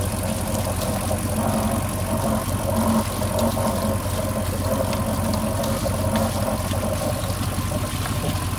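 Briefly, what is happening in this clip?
MasterCraft MCX 350 V8 inboard idling steadily while it draws antifreeze from buckets through its cooling system during winterizing.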